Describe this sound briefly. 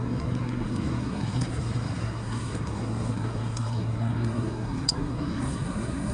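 Steady low hum of an engine running.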